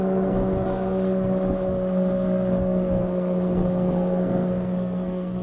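Tohatsu 50 hp jet outboard motor running steadily under way, a constant engine hum, fading out near the end.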